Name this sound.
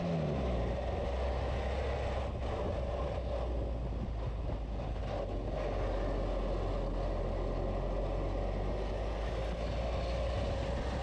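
jeep engine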